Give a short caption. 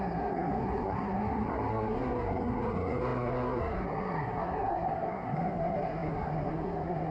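Go-kart engine heard from on board, revving up through the straights and dropping back for the corners, its pitch rising and falling several times.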